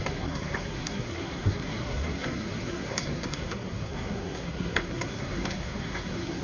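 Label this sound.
spatula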